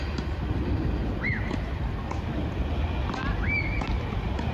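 A bird chirping a few short calls, and a tennis ball bounced a few times on a hard court before a serve, with the sharpest knock about four seconds in.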